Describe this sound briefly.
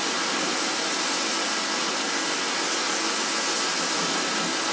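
CNC plasma cutter's torch cutting thick steel plate: a loud, steady hiss that holds constant without a break.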